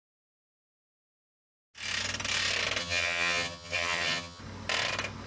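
Heavy machinery starts up about one and a half seconds in with a steady engine hum, overlaid by four harsh mechanical bursts of noise roughly a second apart.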